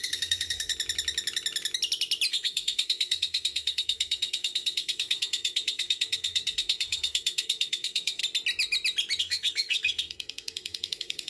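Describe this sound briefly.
Lovebird giving its long 'ngekek' chatter.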